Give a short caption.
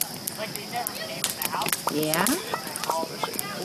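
Wood campfire crackling, with sharp pops scattered irregularly through, a few loud ones standing out.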